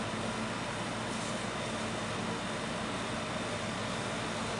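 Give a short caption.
Steady machine hum over background noise.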